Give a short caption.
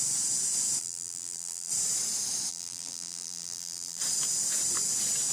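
A steady, high-pitched chorus of insects such as cicadas that swells and fades several times, over a faint low rumble.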